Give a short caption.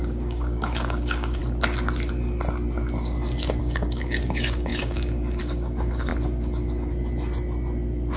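Maltese dog chewing pieces of cucumber, a scatter of crisp, wet crunches and mouth clicks, over a steady low hum.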